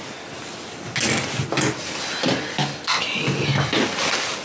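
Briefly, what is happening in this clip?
A puffer jacket being handled and pulled on: scattered rustles and small knocks.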